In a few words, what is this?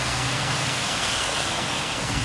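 car engine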